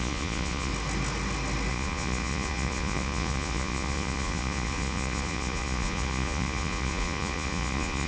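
Goodman 80% gas furnace starting up: its draft inducer motor runs with a steady hum while the hot surface igniter heats. Near the end there is a sharp click and the sound changes as the gas burners light.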